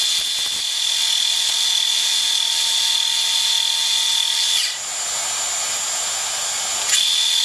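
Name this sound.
lathe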